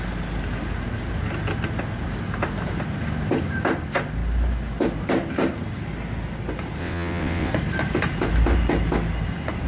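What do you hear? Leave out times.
Sharp clicks and knocks of roof-rail parts being handled and seated in the roof channel of a car, in clusters.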